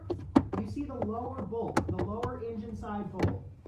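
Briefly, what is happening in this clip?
Scattered clicks, taps and knocks of metal parts being handled under the dashboard as a clutch master cylinder is worked into place around the brake booster.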